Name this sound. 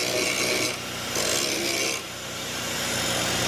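welder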